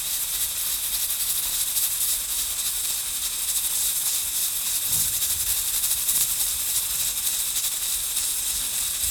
Sound effects > Other mechanisms, engines, machines
Pressure cooker (or pan) at work
Pressure cooker at work. Recorded with Zoom H2.
vapor, pressure